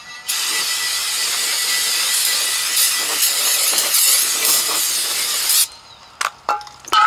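Aerosol spray can hissing steadily for about five seconds, starting and stopping abruptly, as cleaner is sprayed onto an oily steel cover and runs off into a drain pan. A few light clicks and a short squeak follow near the end.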